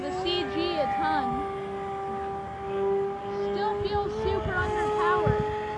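Electric motor and propeller of an FT Edge 540 RC foam plane in flight, a steady whine held at one pitch, with brief swoops in pitch.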